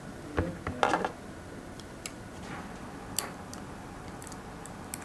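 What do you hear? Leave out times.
Small hand-tool snips and plastic crinkling as the thin plastic wrap and filler string are cut away from a stripped cable end. Scattered short clicks.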